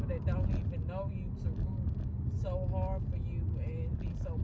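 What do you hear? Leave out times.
Steady low road and engine rumble inside the cabin of a moving car at highway speed.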